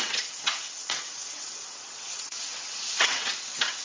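A steady hiss with a handful of short, sharp knocks or clicks: a few near the start and a few more near the end.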